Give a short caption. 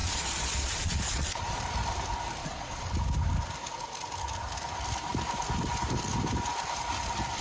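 Sawmill machinery running: a steady hiss with a constant high whine.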